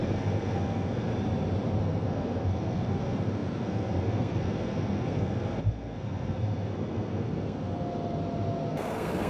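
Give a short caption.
Steady drone of an A-10's TF34 turbofan engines and rushing airflow heard inside the cockpit.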